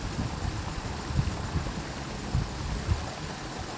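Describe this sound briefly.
Wind buffeting the microphone.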